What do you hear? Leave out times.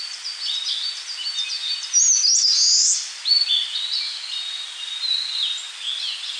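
Small birds chirping and calling in short bursts of high chirps, some with quick falling glides, over a faint steady hiss.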